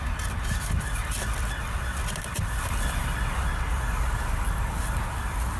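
Beehive lid being put back on the hive: a short clatter of several sharp knocks about two seconds in, over steady background noise.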